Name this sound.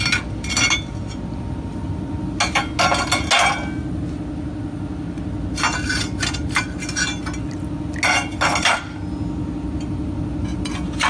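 plasma cutter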